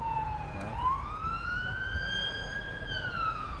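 An emergency-vehicle siren wailing slowly. The tone falls at first, then rises and holds for about two seconds, then begins falling again, over a low rumble of road traffic.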